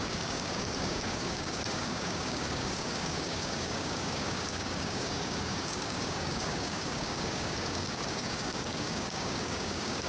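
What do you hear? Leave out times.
Steady rush of flowing water in a spring-fed trout stream.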